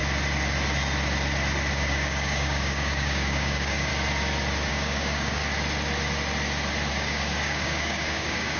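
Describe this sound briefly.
Large band sawmill running steadily as its blade saws through a big log: a constant low motor hum under a steady high-pitched whine and sawing noise.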